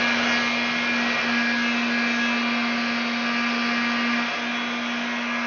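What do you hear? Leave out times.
Electric heat gun running steadily, its fan blowing hot air over wet epoxy resin: a steady motor hum under a loud rush of air.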